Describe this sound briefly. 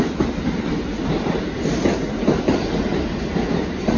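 New York City Subway train running past on the open-cut tracks.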